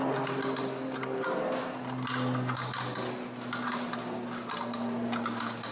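Steel spanner clicking and knocking against a water-pump bolt as it is worked loose, in quick irregular ticks, a few a second. The bolts thread into the alloy timing-case housing of a Perkins diesel tractor engine.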